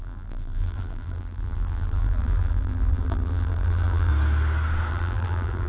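Car driving, its low engine and road rumble heard from inside the cabin, getting louder about one and a half seconds in, with the engine note rising a few times.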